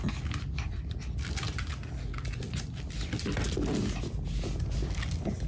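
A Yorkshire terrier shaking and dragging a large plush toy in its mouth: fabric rustling, chewing and scuffing with many small clicks, loudest about three seconds in.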